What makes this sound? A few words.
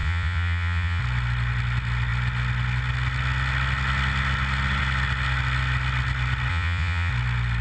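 model airplane engine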